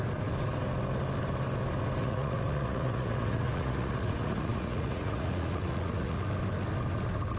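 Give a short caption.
1978 John Deere Liquifire snowmobile's liquid-cooled two-stroke engine running under way at a fairly steady cruising speed.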